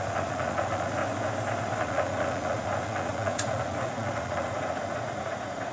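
Standard Modern 11 x 20 engine lathe running at its lowest spindle speed, 36 RPM: the 1.5 hp single-phase motor and headstock drive give a steady mechanical running sound just after switch-on. A single sharp click comes about halfway through.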